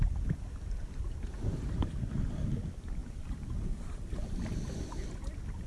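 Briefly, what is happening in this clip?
Steady low wind rumble on the microphone, with a few faint ticks scattered through it.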